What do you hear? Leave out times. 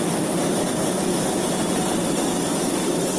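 Coaches of an electric-hauled Indian Railways express train passing along the platform: a continuous rumble and rattle of wheels on the rails.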